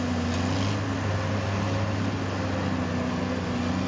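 Bobbed military truck's engine running steadily under load as the truck drives through and out of a mud hole, its pitch drifting only slightly.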